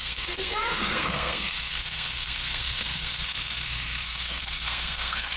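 Beurre blanc sauce bubbling in a stainless saucepan with a steady sizzling hiss as butter is stirred into it with a spoon.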